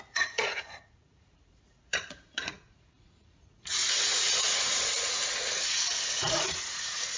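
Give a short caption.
Handling knocks and rattles.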